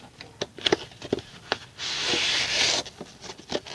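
Cardboard light-bulb packaging being handled: scattered light taps and clicks, with a one-second scraping rustle about two seconds in as cardboard slides against cardboard.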